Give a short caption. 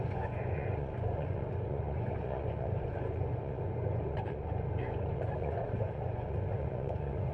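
Steady underwater drone of a swimming pool heard from below the surface: a low hum with rushing water noise, sprinkled with faint clicks and knocks from the players' play and bubbles.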